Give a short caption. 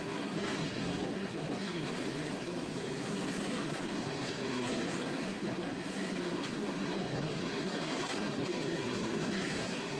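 A freight train of tank cars rolls steadily past close by.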